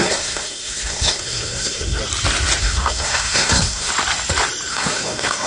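Rustling and scattered sharp snaps of dry leaves and twigs underfoot as people walk through undergrowth, the loudest snaps about three and a half seconds in and at the end, with faint low voices under them.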